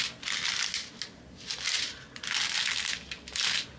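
Clear plastic wrapping on a diamond painting canvas crinkling in several short bursts as it is handled.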